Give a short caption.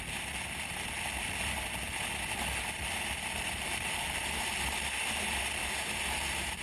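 Motorcycle cruising at road speed: a steady rush of wind over the microphone with the engine's low drone underneath, unchanging throughout.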